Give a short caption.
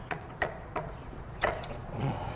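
Metal tools and parts clinking and clanking as they are handled on a steel workbench.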